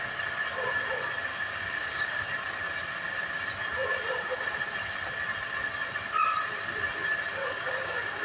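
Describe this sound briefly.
A straw-and-ember fire crackling faintly as it is stirred with a pole, under a steady high-pitched whine.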